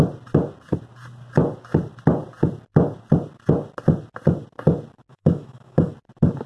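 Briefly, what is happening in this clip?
Heavy 6 lb cleaver chopping garlic on a wooden cutting board.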